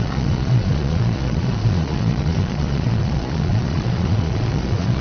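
Steady low-pitched background hum of workshop machinery or ventilation, with faint handling as a rubber pad is laid into a metal chassis.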